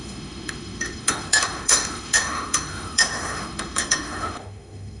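Metal spoon stirring coffee and clinking against the inside of a ceramic mug: about ten quick clinks, starting about a second in and stopping shortly before the end.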